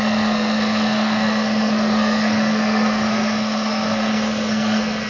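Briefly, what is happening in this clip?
Handheld heat gun blowing hot air onto a laptop GPU to reflow its solder.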